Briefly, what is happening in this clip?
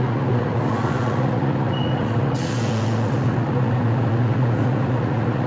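Haas CNC vertical mill running with a steady low hum, broken by a few short hisses of compressed air and faint short beeps, during a tool breakage check and tool-length measurement between operations.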